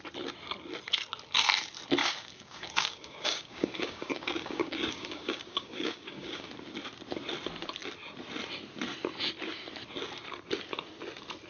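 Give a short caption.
Chewing and biting into crispy fried food, battered chicken, fish and fries, with wet chewing and a steady run of sharp crunches.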